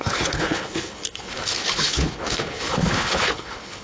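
Cardboard box being opened by hand: the flaps rustle and scrape, with irregular small knocks and taps.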